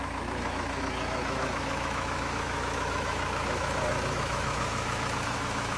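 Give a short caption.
Case 580M backhoe loader's diesel engine idling steadily.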